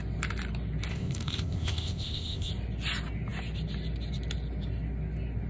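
Soft rustling and light taps of eyelet fabric and a card-mounted paper picture being handled and smoothed on a cutting mat, over a steady low background hum.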